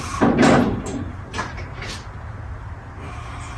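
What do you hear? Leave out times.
Big Joe electric lift at work as its platform is raised.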